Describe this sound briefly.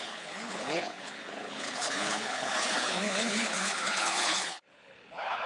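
Youth motocross bikes racing on a dirt track, their engines revving up and down again and again as the riders throttle through corners and over jumps.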